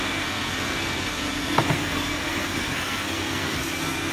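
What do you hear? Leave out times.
Induction forging furnace running under load as it heats steel bar ends red: a steady machine whir with a faint hum and faint high tones.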